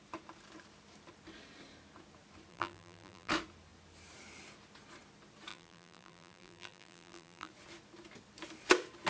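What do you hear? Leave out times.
Irregular clicks and knocks of the plastic case and front panel of an Agilent E3646A bench power supply as it is handled and reassembled by hand.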